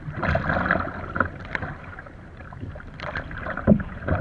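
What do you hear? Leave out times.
Water splashing around an Epic V7 surfski paddled through choppy beam waves.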